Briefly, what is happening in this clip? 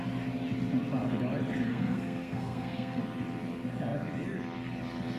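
Model jet's P180 gas turbine in flight, a steady whine that swells and fades as the jet flies its circuit.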